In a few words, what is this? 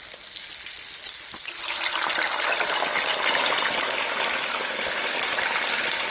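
deep frying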